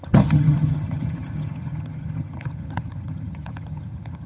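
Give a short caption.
Heavy rain falling, with drops ticking close to the microphone throughout. Two aerial firework shells burst.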